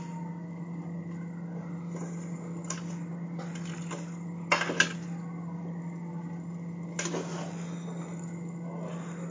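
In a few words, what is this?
pan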